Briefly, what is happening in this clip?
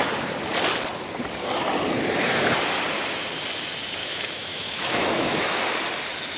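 Ocean surf breaking and washing up the sand, with wind buffeting the microphone.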